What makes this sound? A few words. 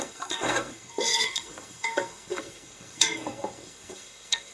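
stirring spatula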